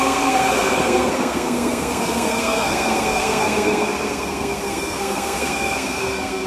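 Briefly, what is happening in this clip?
Long Island Rail Road M7 electric train passing close by.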